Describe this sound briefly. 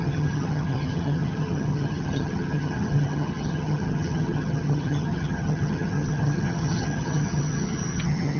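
Jet airliner cabin noise in flight: the steady rumble of turbofan engines and airflow heard from inside the cabin, with a few faint steady whining tones above it.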